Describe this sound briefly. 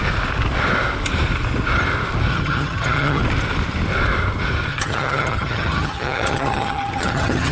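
Wind buffeting the microphone over the rumble of knobby tyres on a dry dirt trail as a downhill mountain bike descends at speed, with a few sharp clicks and rattles from the bike late on.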